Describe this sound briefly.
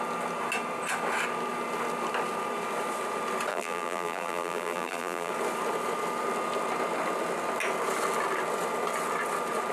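Steady hum and whine of an induction hob heating a stainless steel pot of soup, with a few sharp clinks of utensils and a metal tray against the pot as ingredients are stirred and tipped in.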